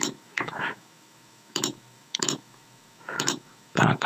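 A handful of faint computer mouse clicks at uneven intervals.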